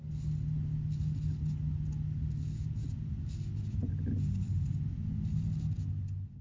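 Steady engine-like hum from the Bluetooth RC app and the converted 1:32 diecast car as it is driven from the phone with its wheels off the table, broken by short bursts of a small motor whirring and a brief rise in pitch about three and a half seconds in. It cuts off abruptly near the end.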